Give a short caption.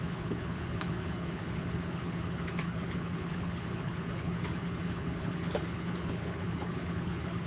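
A steady low machine hum runs throughout. Scattered light clicks and knocks come from a hand screwdriver driving screws into a flat-pack cabinet's drawer-runner mounts and from the panel being handled.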